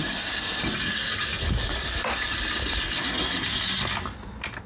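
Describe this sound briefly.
Hornby James OO-gauge model locomotive running on track, the ringfield motor in its tender whirring steadily through its gears with a few sharp clicks.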